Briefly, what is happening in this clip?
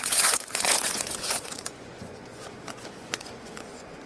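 Trading-card pack wrapper crinkling and tearing as a pack of 2009 Upper Deck SP Authentic football cards is opened and handled.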